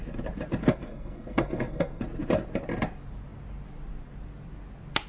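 A run of small clicks and knocks over about three seconds, then one sharp click near the end: LED filament lamps being handled and taken out of their lamp holders.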